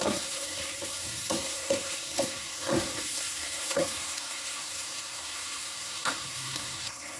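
Onion-tomato masala frying in oil in a pot with a faint sizzle while a silicone spatula stirs it, giving several short scraping knocks against the pot, the loudest about two and a half seconds in. The spices are being fried into the masala base.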